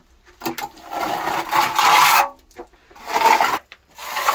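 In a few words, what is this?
wall scraping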